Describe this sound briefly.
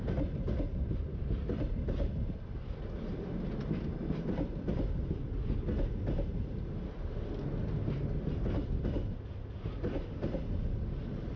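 Passenger coaches of a departing long-distance train rolling past close by. The wheels clatter over the rail joints in a steady clickety-clack over a low rumble.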